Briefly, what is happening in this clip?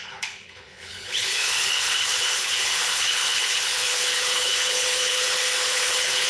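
Corded electric drill driving a motorcycle lift stand to lower the bike: a few light knocks.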